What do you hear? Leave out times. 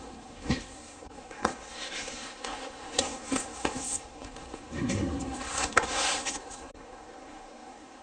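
Handling a fabric-covered ring-binder planner on a desk.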